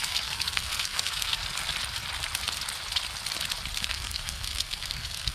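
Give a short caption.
Eggs frying in rendered pork fat in a thick-walled aluminium pan, a steady sizzle, over a small wood-chip camp stove whose fire crackles with many fine pops. A low rumble runs underneath.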